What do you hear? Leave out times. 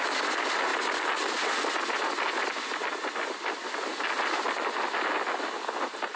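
Motorboat running fast at sea: wind buffeting the microphone and the rush of the churning wake, with the engine underneath.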